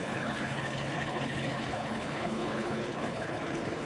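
Several Creatbot FDM 3D printers running mid-print: a steady mechanical whirr of stepper motors and cooling fans, with held motor tones that shift and change now and then as the print heads move.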